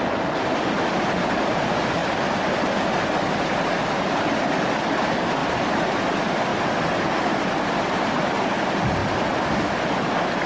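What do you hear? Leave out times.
Fast mountain creek rushing steadily over rocks in white water.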